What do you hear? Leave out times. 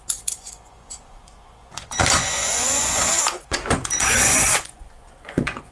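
Electric screwdriver whirring in three short bursts while backing out the screws of the CD tray's brackets.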